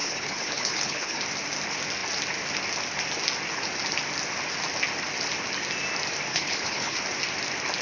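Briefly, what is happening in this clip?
Heavy rain falling steadily, with single close drops ticking here and there through the even hiss.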